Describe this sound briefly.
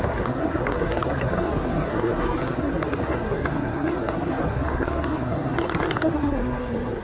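Vehicle engine running steadily at road speed, heard inside the cab.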